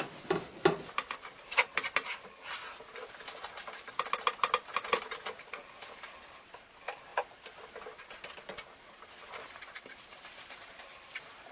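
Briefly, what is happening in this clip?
Cloth rag rubbing and buffing paste wax on a steel hand-saw blade: intermittent rustling with scattered small clicks and knocks.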